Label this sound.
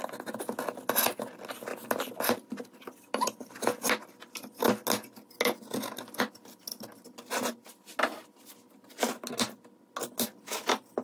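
wooden blocks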